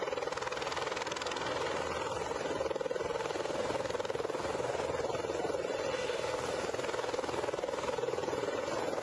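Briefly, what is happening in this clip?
Light single-engine helicopter's turbine and main rotor running steadily as it hovers low and sets down on grass.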